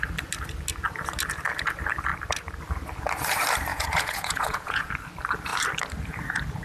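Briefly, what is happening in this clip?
Cats eating dry kibble: irregular crisp crunching and chewing clicks, over a low steady rumble.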